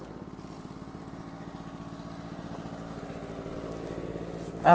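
Two-stroke scooter engine idling with a fast, even beat, then revved hard with a sudden loud burst just before the end.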